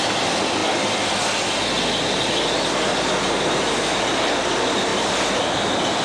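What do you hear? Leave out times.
Rotary PET-bottle filling machine running: a steady, loud mechanical hiss with a faint constant whine.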